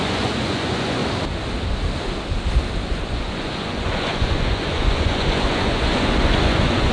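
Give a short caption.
Ocean surf: a steady wash of waves breaking and whitewater rushing.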